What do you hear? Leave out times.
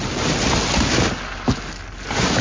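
Plastic bags rustling and crinkling as bagged packages are pulled out of a box by hand, with a few sharp knocks of items bumping together.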